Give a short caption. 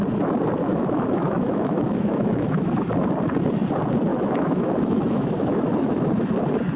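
Track tamping machine's diesel engine running steadily as the machine rolls slowly along the rails, mixed with wind buffeting the microphone.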